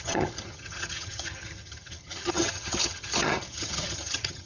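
Kitchen knife cutting a whole head of cabbage in half, the firm leaves crunching and cracking as the blade is pushed through. The crunches come unevenly, loudest about a third of a second in and again about three and a half seconds in.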